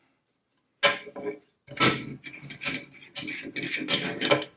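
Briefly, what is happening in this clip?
Metal clicks and knocks from the rusty chain and toothed jaw of a J.H. Williams No. 16 chain pipe wrench being worked by hand.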